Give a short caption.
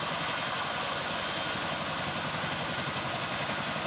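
CH-47 Chinook helicopter holding a low hover, its tandem rotors and twin turboshaft engines running steadily. A fast, even rotor chop is heard, with a steady high turbine whine over it.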